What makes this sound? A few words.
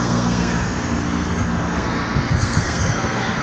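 vehicle engine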